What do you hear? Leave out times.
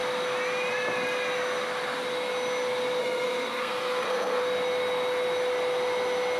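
Prestige Typhoon 05 1200-watt wet-and-dry vacuum cleaner running steadily with an even whine, drawing air through its floor nozzle over a tiled floor.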